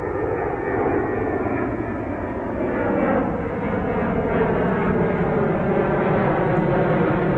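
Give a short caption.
Boeing 737 airliner's twin jet engines at climb power as it passes overhead after takeoff.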